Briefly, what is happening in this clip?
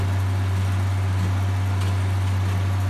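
International Harvester tractor engine running at a steady speed under way, a constant loud low drone heard from the driver's seat.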